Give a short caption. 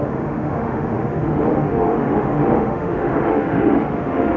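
Steady engine drone that slowly grows louder.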